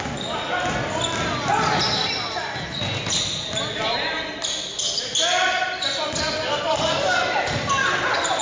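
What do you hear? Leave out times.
Basketball game in an echoing gym: the ball bouncing on the hardwood floor, with indistinct voices of players and onlookers calling out, and a few short high squeaks.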